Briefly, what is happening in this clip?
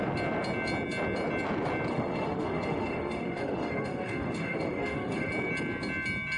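Approaching diesel freight locomotive sounding its horn: a steady multi-note chord held over the rumble of the oncoming train.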